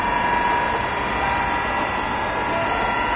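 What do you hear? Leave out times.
Automatic rotating ultrasonic cleaning line running: a steady machine noise laced with several thin high tones.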